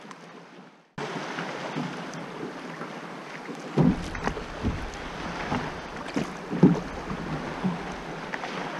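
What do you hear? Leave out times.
Kayak paddle strokes dipping and splashing, with water lapping against the kayak's hull. In the later part, wind buffets the microphone with a low rumble.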